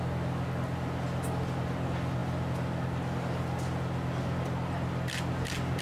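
Steady low mechanical hum, with a few sharp clicks and a quick run of about six clicks in a second and a half near the end.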